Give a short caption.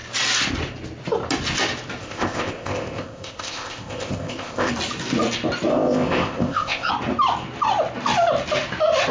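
Puppies' paws scrabbling and knocking on the plywood floor and wire pen.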